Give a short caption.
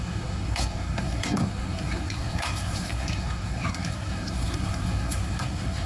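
Water splashing and dripping as pieces of cassava are handled in a metal bowl of water, with scattered sharp clicks and knocks.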